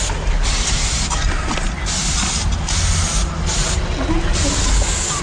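Aerosol spray paint can hissing in a run of short bursts, each under a second, with brief gaps between them, over a steady low rumble.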